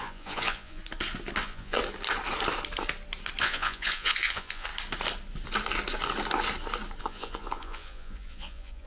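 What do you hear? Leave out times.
A hand rummages through crimp-edged plastic packets and stick packets packed in a cardboard canister, crinkling and rustling the wrappers with many sharp crackles.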